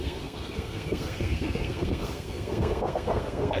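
Wind buffeting the phone's microphone, a steady low rumble with gusts.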